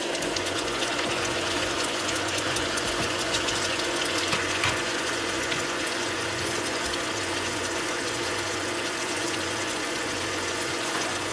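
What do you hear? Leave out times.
Beef and bell pepper strips simmering in sauce in a pan.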